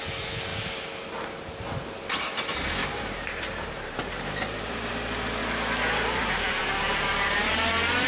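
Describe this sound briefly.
ALn 663 diesel railcar approaching the level crossing.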